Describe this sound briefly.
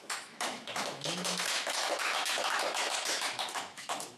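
A small audience clapping.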